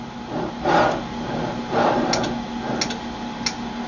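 Sharp clicks of the relays inside the wire flaw-tester's control box, about five in a little over a second, firing as the signal crosses the detection threshold; the relays trigger a marker for a defect in the drawn wire. Softer, duller sounds come before the clicks, over a faint steady electrical hum.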